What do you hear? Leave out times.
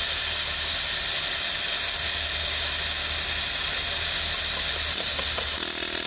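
Power drill turning an auger bit down into hard, dry dirt, running steadily with two brief louder surges.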